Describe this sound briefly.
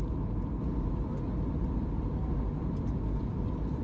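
Jet airliner cabin noise during the descent: a steady rumble of the engines and airflow heard inside the cabin, with a faint steady tone running through it.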